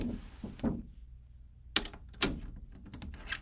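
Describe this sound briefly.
Chrome drum tension rods clicking and rattling against the metal hoop and lugs of a 10-inch tom as they are dropped in and threaded by hand, in a quick irregular run of sharp ticks. Every so often there is a dull thump from the drum.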